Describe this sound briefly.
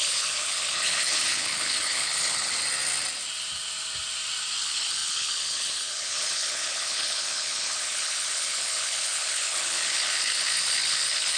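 Handheld electric right-angle grinder grinding out cracked fiberglass on a sailboat's hull bottom. Its motor whine sags and recovers as the disc bears on the laminate.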